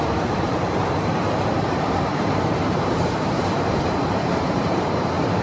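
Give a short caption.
Multi-pass steel wire-drawing machine running steadily, its capstan drums turning as wire is pulled through the drawing dies: a dense, continuous mechanical noise with a faint steady high whine.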